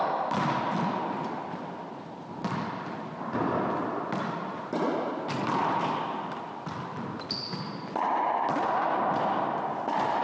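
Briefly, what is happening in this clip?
Squash ball struck by a racket and rebounding off the walls and wooden floor of a squash court.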